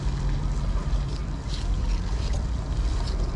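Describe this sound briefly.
A steady low rumble of wind on the microphone.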